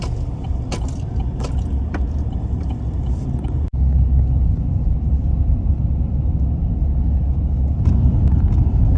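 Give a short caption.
Car driving on the road.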